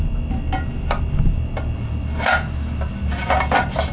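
Roller bearings of a Stepcraft 2 CNC's ZX connector clicking against the aluminium Z linear track as the part is fitted into it. Scattered faint ticks, one sharp click about two and a half seconds in, then a quick run of small clicks near the end.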